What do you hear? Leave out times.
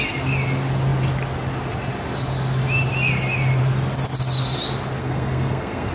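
Songbirds chirping and calling over and over.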